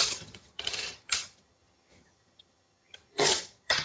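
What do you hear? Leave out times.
A LEGO Technic blowback pistol mechanism being worked by hand: sharp plastic clicks and clatters. Some come as rapid runs of clicks and some as single snaps, with short pauses between them.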